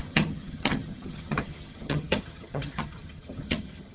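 Footsteps of hard-soled boots climbing stone stairs: a quick, uneven run of sharp steps, about two or three a second.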